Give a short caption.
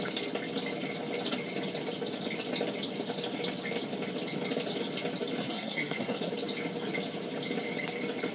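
Kenmore 587.14132102 dishwasher filling: a steady rush of incoming water in the tub, with a faint steady hum under it.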